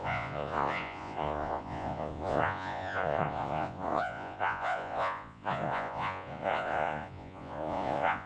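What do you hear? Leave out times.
A dog barking over and over in quick runs of short, sharp barks.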